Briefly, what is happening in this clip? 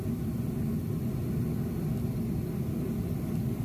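Cabin noise of a Boeing 737-500 taxiing, heard from a window seat over the wing: its CFM56-3 turbofans at low taxi thrust make a steady low rumble with a humming tone.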